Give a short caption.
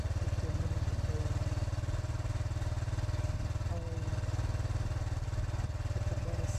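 Small motorcycle engine running steadily under way, heard from on board.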